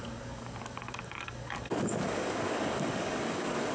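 A few light clicks of handling, then from about two seconds in a steady hiss of blizzard wind and snowstorm air outdoors.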